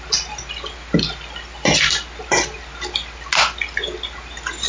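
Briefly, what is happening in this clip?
A hand mixing chopped boiled pork in a creamy mayonnaise dressing in a stainless steel bowl.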